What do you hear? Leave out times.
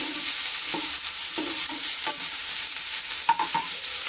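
Chopped capsicum, chillies, ginger and garlic sizzling steadily in hot oil in a frying pan.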